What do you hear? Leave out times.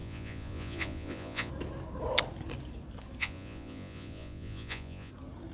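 A person biting and chewing crisp raw fruit.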